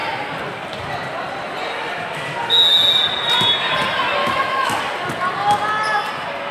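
Volleyball hall ambience: many overlapping voices from players and spectators. A referee's whistle sounds once, briefly, about two and a half seconds in. Several sharp thuds of volleyballs being hit or bounced follow, the loudest about five and a half seconds in.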